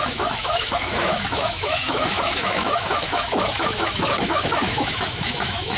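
Several chickens clucking, with short calls overlapping throughout. There is a single sharp knock about four seconds in.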